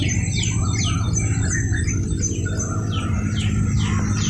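A bird calling faintly: a quick run of short, high notes that each slide downward, about four a second, a pause, then a second run near the end.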